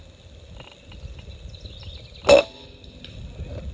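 A single shot from an Umarex Gauntlet PCP air rifle: one short, sharp report about two and a half seconds in, with faint background noise around it.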